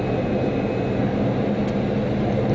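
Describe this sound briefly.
Bugatti Veyron being driven on the road, heard from inside the cabin: a steady mix of its quad-turbocharged W16 engine with tyre and wind noise, holding an even level throughout.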